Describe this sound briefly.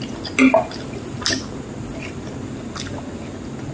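Close-miked chewing and wet mouth smacks of someone eating rice and fish curry by hand, with scattered short clicks and a few louder smacks, the loudest late on, over a faint steady low hum.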